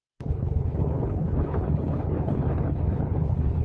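Motorcycle engine running steadily while riding, with wind on the microphone. The sound cuts in after a split second of silence at the start.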